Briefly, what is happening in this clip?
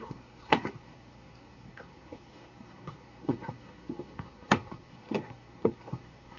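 Metal fork clinking and scraping against an enamel bowl of pasta during a meal.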